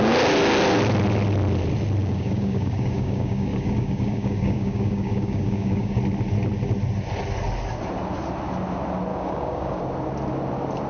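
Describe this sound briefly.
Big-block Chevy V8 bored and stroked to 505 cubic inches, with a solid-lifter roller cam, heard at the tailpipes of its 3-inch dual exhaust with headers and Hooker Aero Chamber mufflers: it idles with a lopey cam rhythm.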